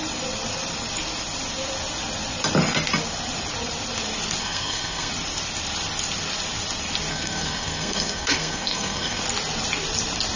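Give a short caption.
Onion pakodi deep-frying in hot oil in a pan, a steady sizzle, with a steel ladle knocking against the pan now and then as the fritters are turned.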